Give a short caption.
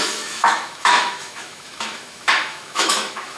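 Steel parts of a welding cart knocking together as a bracket is fitted onto the cart's tubular frame.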